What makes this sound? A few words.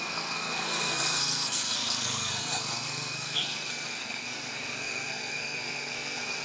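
vehicle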